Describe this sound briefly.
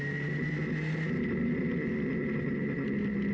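Motorcycle engine running on the move, its note stepping up and down as the rider works the throttle and gears, with a steady high whine alongside and rushing wind noise.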